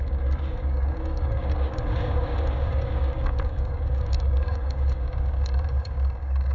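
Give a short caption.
Wind buffeting a GoPro's microphone on a moving road bike: a loud, steady low rumble, with faint tyre-on-asphalt noise beneath it.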